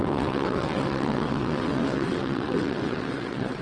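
Road traffic: a vehicle passing on the main road, its noise loudest at first and fading away over the seconds.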